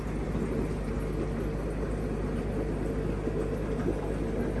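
Steady low hum of fish-tank equipment, pumps and aeration running, over a constant even hiss.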